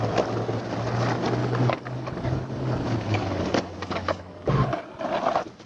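Skateboard wheels rolling over rough asphalt, with several sharp clacks of the board striking the ground, and a low steady hum under most of it that cuts off about four and a half seconds in.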